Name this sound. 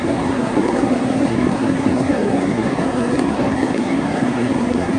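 inducer motor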